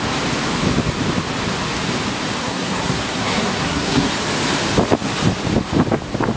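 Storm surf breaking over a harbour quay wall, with strong wind blowing on the microphone. The noise turns rougher and more gusty in the last two seconds.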